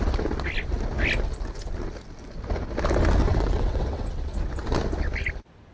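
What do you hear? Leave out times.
A flock of common starlings squabbling at a feeder: a flurry of wingbeats and scuffling, with a few short, harsh calls.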